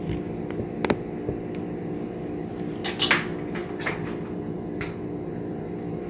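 Cookware and utensils handled at a stove: a few light knocks and clicks, the loudest about three seconds in, over a steady low hum.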